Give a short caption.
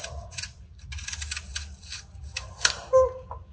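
Knife cutting fruit on a cutting board: irregular, quick taps and clicks of the blade meeting the board.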